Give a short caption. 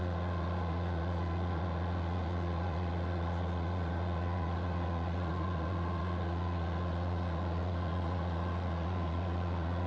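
Oliver 77 tractor's six-cylinder engine working under load pulling a plow.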